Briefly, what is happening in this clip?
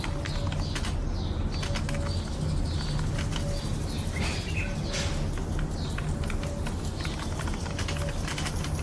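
Layered office-and-park ambience.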